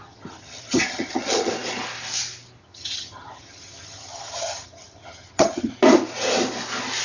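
Handling noises: rustling and scraping in several stretches, with a sharp knock about a second in and two more knocks near the end.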